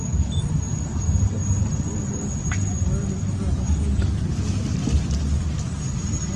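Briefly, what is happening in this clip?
Steady low outdoor rumble.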